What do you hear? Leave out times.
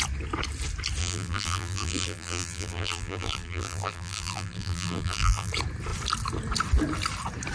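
Close-up chewing and mouth sounds of a person eating rice and chicken curry by hand: many short, irregular clicks and smacks.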